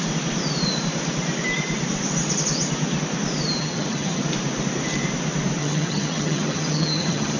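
Summer outdoor ambience: a songbird repeats a short down-slurred whistle about every three seconds, each followed by a faint lower note, over a steady high insect drone and a low steady background hum.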